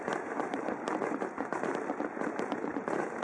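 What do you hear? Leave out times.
Aerial firework shells bursting overhead in a rapid barrage.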